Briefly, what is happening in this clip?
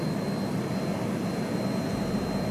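Steady engine drone of an aircraft in flight, heard from on board: a constant low hum with a faint steady high whine above it.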